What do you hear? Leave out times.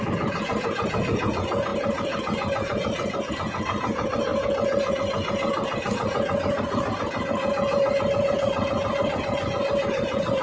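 Small fishing boat's engine running steadily at low speed, with a steady hum that wavers slightly in strength.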